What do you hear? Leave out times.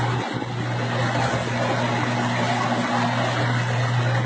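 Hurricane wind and heavy rain rushing steadily, under a steady low electrical buzz from a power line arcing and sparking.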